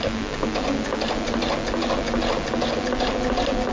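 Domestic sewing machine running, stitching through a quilt during ruler work: a faint steady motor hum with rapid light ticking from the needle mechanism.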